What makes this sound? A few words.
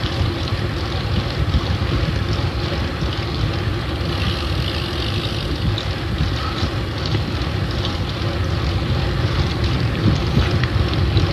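wind noise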